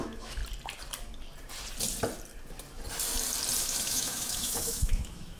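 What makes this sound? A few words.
water tap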